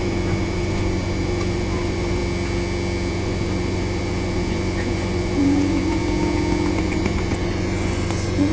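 Steady electrical hum with a thin higher whine above it.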